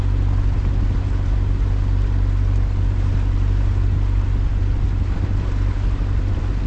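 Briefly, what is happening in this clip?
Engine of a small canal boat taxi running at a steady cruising pace, a constant low hum with an even rush of water and air over it.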